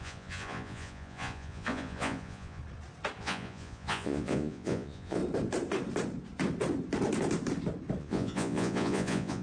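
Two rubber mallets tapping a large ceramic floor tile to bed it into the wet mortar beneath. The knocks are scattered at first, then come quickly and densely from about three and a half seconds in.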